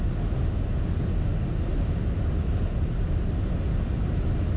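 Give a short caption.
Steady wind and tyre noise heard from inside the cabin of a Toyota Mirai 2 hydrogen fuel-cell car cruising at about 180 km/h, its top speed: an even, low rumble with no engine note.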